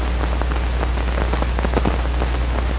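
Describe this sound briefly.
Surface noise of an old film soundtrack where no sound was recorded: steady hiss and a low hum.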